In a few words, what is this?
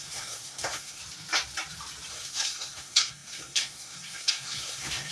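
sizzling food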